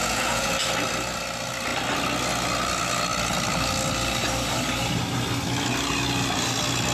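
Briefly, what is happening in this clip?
Kobelco hydraulic crawler excavator's diesel engine running steadily as the machine works itself out of deep mud, with several sharp knocks and clanks from the arm, bucket and tracks.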